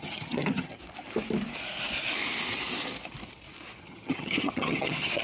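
Sheep eating feed from a trough: scattered crunching and clicking, with a rustle lasting about a second midway through.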